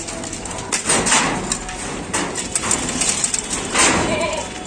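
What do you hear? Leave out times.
Dry goat feed being handled and mixed in a plastic bucket: hands rustle through chickpea husk, and wheat grain is poured from a metal pan into the bucket with a rattling hiss. Scattered sharp clicks and knocks run throughout.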